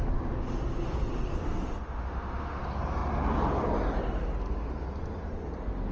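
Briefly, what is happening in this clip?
Road traffic at a town intersection.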